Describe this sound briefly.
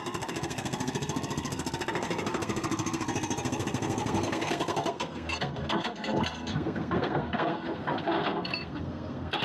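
Soosan SB81 hydraulic breaker on a Doosan DX225LCA excavator hammering rock in rapid, continuous blows, with a few brief pauses, over the excavator's diesel engine running.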